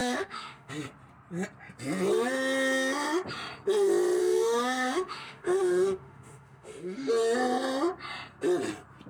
Sound effects > Animals
Donkeys - Two Donkeys Braying, Close Perspective
Recorded using an LG Stylus 2022, these donkeys in a trailer braying